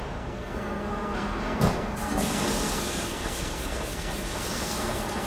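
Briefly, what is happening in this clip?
Steady mechanical rumble and whirring of heavy motorised panels on piston lifts moving.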